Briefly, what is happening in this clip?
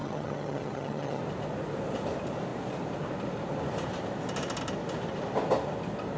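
Hanshin 1000 series electric train running, heard from inside the driver's cab: a steady rumble of wheels on rail.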